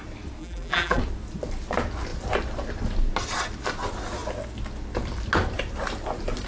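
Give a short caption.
Utensils clinking and scraping against a cooking pot as mashed potatoes are mashed and stirred.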